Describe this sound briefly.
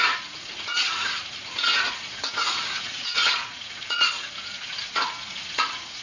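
Whole spices sizzling in hot oil in a stainless steel wok.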